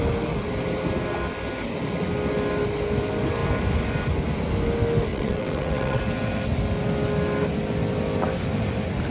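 River water rushing steadily over a low weir, with a few faint knocks.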